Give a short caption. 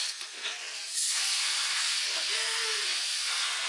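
People blowing hard into latex balloons in a race to inflate them: a steady rushing hiss of forced breath.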